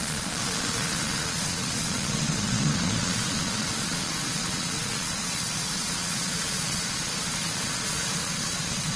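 Low, steady rumble heard through a window pane, swelling briefly about two seconds in and then settling back.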